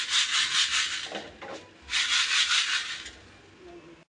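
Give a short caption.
Crushed-stone coarse aggregate rattling and scraping over the wire mesh of metal test sieves shaken by hand to grade it. It comes in repeated spells.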